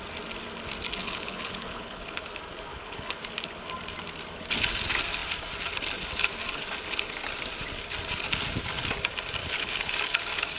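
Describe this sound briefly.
Mountain bike rolling along a rough dirt-and-gravel track.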